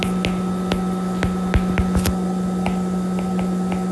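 Stylus tip tapping and clicking on a tablet's glass screen while handwriting, a string of light, irregular clicks over a faint steady low hum.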